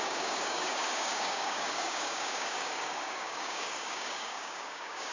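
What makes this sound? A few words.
subway train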